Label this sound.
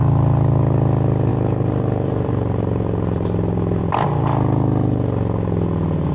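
motorcycle engine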